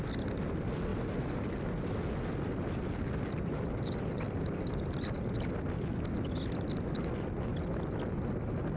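Steady loud wind rush over the microphone of a moving motorcycle.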